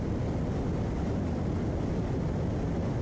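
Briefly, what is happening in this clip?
Piper Arrow's single piston engine and propeller running steadily, heard as a loud, even drone inside the cabin.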